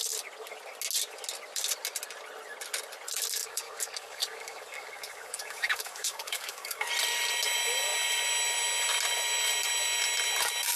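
Rusty steel nuts and scrap pieces clinking and clicking as they are set by hand into a steel frame on a metal workbench. About six and a half seconds in, a steady whine with several fixed pitches sets in from the welding machine, and near the end the crackle of MIG welding begins.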